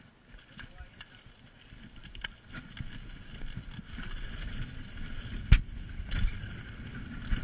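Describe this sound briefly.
Mountain bike ridden fast downhill on dirt trail, heard from a camera on the bike.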